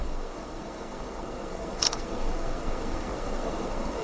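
A single short camera-shutter click from the Samsung Galaxy Z Fold 2's camera app about two seconds in, over quiet room tone.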